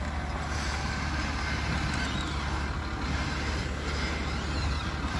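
Flatbed tow truck's engine running with a steady low hum while its winch slowly pulls a pickup up onto the tilted bed.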